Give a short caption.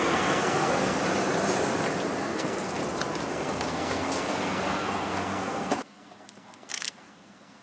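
Heavy tractor-trailer on a low-bed trailer loaded with a tram car drives past close by.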